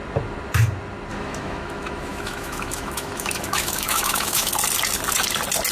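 An egg dropped into hot oil in a ceramic-coated frying pan, sizzling and crackling with spitting that grows louder over the last couple of seconds. A single sharp knock comes about a second in.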